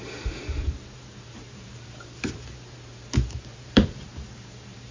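A few light taps and clicks of a trading card being picked up and handled on a table. There are a couple of soft low knocks about half a second in, then three sharper clicks between about two and a half and four seconds in.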